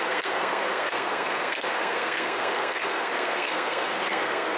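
Stainless steel pepper mill being twisted by hand, grinding black peppercorns in about eight short, scratchy strokes, roughly one every two-thirds of a second, over a steady low hiss.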